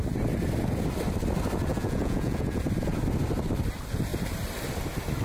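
Wind buffeting the microphone in a steady low rumble, over small waves washing in at the water's edge.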